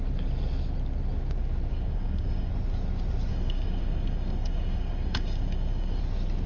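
Fishing boat's engine running steadily, a low rumble heard from on deck, with a light click about five seconds in.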